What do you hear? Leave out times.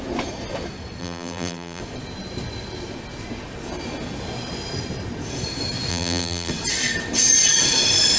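Coach wheels of an Indian Railways AC express squealing against the rails as the train pulls out of a station, the high squeal coming in two spells over the running rumble and clack of the wheels.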